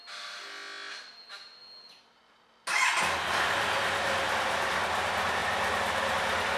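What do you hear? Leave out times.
2003 Kawasaki Z1000's inline-four engine starting. A click and a short whirring come after the key is turned.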